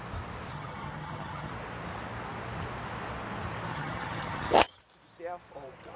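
Golf driver striking a teed-up ball: one sharp, loud crack about four and a half seconds in, over a steady low background hum.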